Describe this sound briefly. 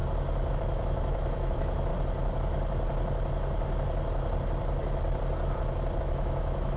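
City bus engine running, a loud, steady low drone heard from inside the passenger cabin.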